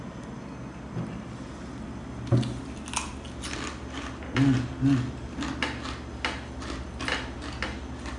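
Crisp pork cracklings (chicharon) being bitten and chewed: a run of sharp crunching cracks from about two seconds in, with two short low hums from the eater partway through.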